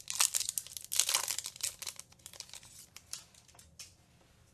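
Foil wrapper of a Topps Finest trading-card pack being torn open and crinkled: dense crackling for about two seconds, then quieter, with a few faint clicks.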